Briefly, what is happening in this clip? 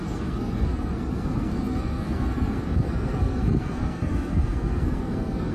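Street traffic noise around electric city buses moving at low speed, with irregular low thumps of wind on the microphone.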